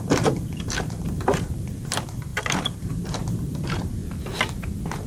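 Footsteps on a wooden boardwalk, sharp knocks about two a second, over a steady low rumble.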